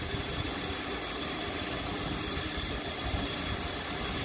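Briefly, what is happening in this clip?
Stationary Bulleid West Country class steam locomotive 34092 simmering at the platform: a steady hiss and hum of steam with a few constant tones.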